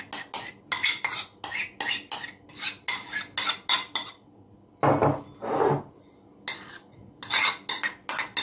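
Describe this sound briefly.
A spoon knocking and scraping against ceramic and glass mixing bowls as cooked leeks and rice are scraped out and stirred together.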